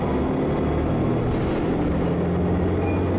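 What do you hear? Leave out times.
Interior ride noise of a 2015 Nova Bus LFS city bus under way: the engine and transmission climb in pitch through the gears as it pulls away, over a steady rumble of road and body noise.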